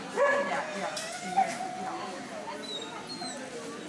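A dog barks once, sharply, about half a second in, then gives a long, wavering whine.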